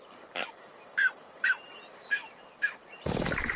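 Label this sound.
seabird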